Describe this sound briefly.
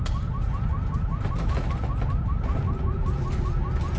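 Deep continuous earthquake rumble with scattered cracks and rattles.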